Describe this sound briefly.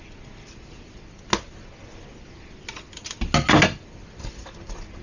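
Thin 3D peel-and-stick vinyl backsplash tile being handled.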